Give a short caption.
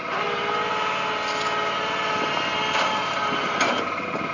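A truck-mounted crane hoist and the truck's engine running as it lifts oysters from a boat.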